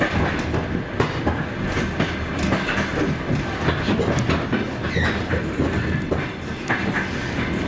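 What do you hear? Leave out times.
Passenger train coach's wheels running over the rails: a continuous rumble with a rapid, irregular clickety-clack of wheels over rail joints.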